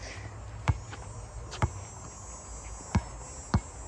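A basketball bounced on a hard outdoor court: four slow, unevenly spaced dribbles.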